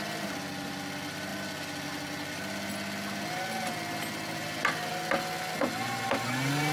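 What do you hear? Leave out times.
A machine engine revving up and down several times, with sharp hammer blows on timber.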